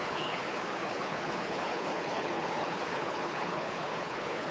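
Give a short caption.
Airliner jet engines running.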